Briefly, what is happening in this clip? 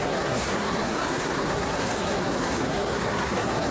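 HobbyKing Skipper RC waterplane's electric motor and propeller running steadily in flight, heard from a small camera mounted on the plane. It makes a dense, even drone with a faint steady hum underneath.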